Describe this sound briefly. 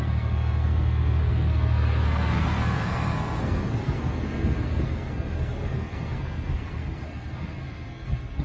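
Kashima Rinkai Railway diesel railcar pulling out of a station.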